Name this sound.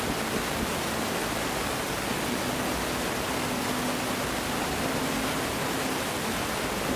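fireworks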